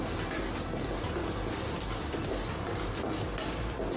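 Chopped shallots, curry leaves and hing frying in coconut oil, sizzling steadily as a wooden spatula stirs and scrapes them around a nonstick pan. There are a few sharp taps of the spatula against the pan, one about half a second in and another near the end.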